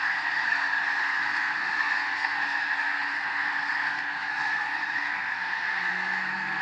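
Thousands of snow geese calling together as the flock takes flight, a dense, unbroken din of honking; the birds were flushed by a passing bald eagle. A faint low hum comes in about two-thirds of the way through.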